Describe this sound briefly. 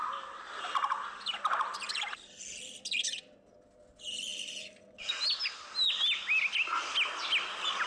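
Caged budgerigars chirping and chattering, with abrupt changes in the sound where clips are joined. One stretch has a high, steady trill. Another has a run of evenly repeated chirps.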